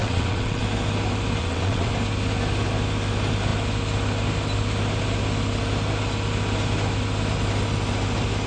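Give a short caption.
Tractor engine running steadily under load while powering a John Deere 327 small square baler baling hay, heard from inside the cab. The baler's machinery runs along with it under a constant low hum.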